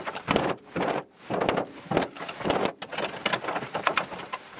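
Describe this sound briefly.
Hammer driving a chisel through the rusted sheet steel of a VW Beetle's rear wheel arch: rapid, irregular metal-on-metal blows, broken by a few brief high-pitched sounds.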